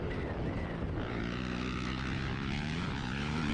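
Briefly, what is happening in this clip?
Stark Varg electric motocross bike being ridden on a dirt track: a high motor whine that rises and falls with the throttle, under wind and drivetrain noise.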